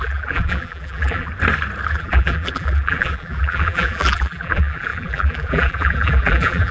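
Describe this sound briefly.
Laser dinghy under sail, with water rushing and slapping against the hull in many small splashes over a steady wind rumble on the microphone.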